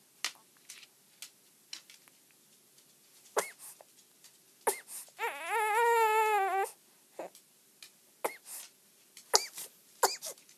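Newborn baby fussing face-down in sleep: a series of brief sharp squeaks, and one wavering cry about five seconds in that lasts a second and a half.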